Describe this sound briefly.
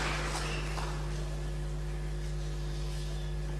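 Steady low hum of a quiet snooker arena.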